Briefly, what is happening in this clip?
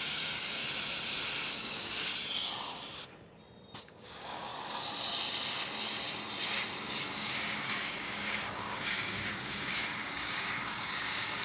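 High-pressure washer jet hissing as it blasts a paving brick on wet concrete, cutting into the brick.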